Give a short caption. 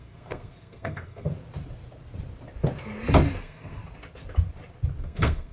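Clothes and hangers being handled at a bedroom closet.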